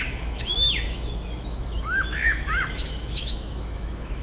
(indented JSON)
{
  "title": "Chemin des cris, Chindrieux, France - Merle",
  "date": "2021-03-25 16:30:00",
  "description": "Un beau chant de merle local.",
  "latitude": "45.82",
  "longitude": "5.84",
  "altitude": "239",
  "timezone": "Europe/Paris"
}